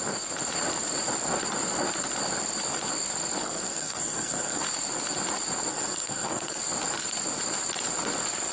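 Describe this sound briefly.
A steady high-pitched insect chorus, cricket-like, drones throughout, while a small twig fire gives off scattered light crackles and pops.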